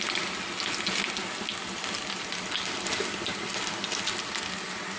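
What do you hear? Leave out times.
Marinated chicken wings frying in hot oil in a frying pan: a dense, steady sizzle full of small crackles and pops.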